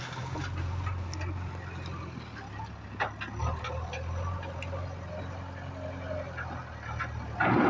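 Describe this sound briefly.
JCB 3DX backhoe loader's diesel engine running steadily, with two loud rushes of crushed-stone railway ballast rattling and pouring out of the loader bucket.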